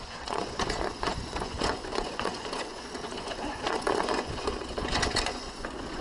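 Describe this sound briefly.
Mountain bike rattling down a stone-paved path: tyres drumming over the stones and the bike's frame and chain knocking and clattering.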